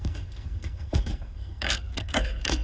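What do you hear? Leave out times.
Scratchy clicks and rustles from kittens scrabbling and playing right at a floor-level microphone.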